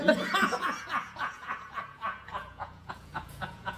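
Two men laughing together. The laughter starts full and then goes on as a run of short, repeated bursts.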